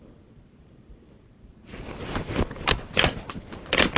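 Bolt of a Barrett MRAD bolt-action rifle being worked after a shot: a quick run of sharp metallic clicks and clacks starting about two seconds in, one of them with a brief high ring.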